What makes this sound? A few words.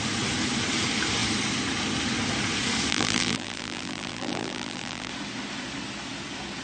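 frying food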